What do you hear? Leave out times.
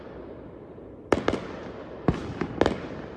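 Consumer aerial fireworks going off over a neighbourhood.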